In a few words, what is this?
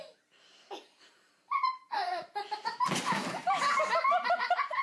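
laughter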